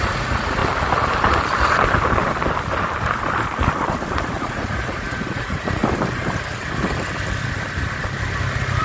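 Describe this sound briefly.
Motorbike engine running at steady riding speed, heard from on board, with gusts of wind buffeting the microphone and passing traffic.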